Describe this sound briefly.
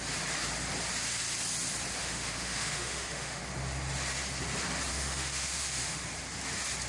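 Strong wind buffeting the microphone in gusts over rough sea rushing and splashing between the hulls of a tug and a pilot boat running side by side in a storm, with a low rumble from the boats' engines underneath.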